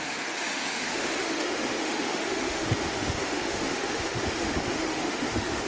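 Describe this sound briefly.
Steady rush of running water, an even hiss that stays the same level throughout.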